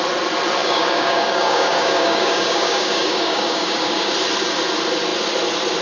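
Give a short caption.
Twin Pratt & Whitney PT6A turboprop engines of a Beechcraft 1900D running at taxi power: a steady propeller drone made of many layered tones over a turbine hiss. It swells and eases slightly as the aircraft taxis onto the runway.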